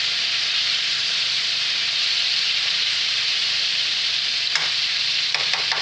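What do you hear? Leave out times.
Breaded chicken breast tenderloins frying in a skillet of hot oil: a steady sizzle, with a few sharp clicks along the way.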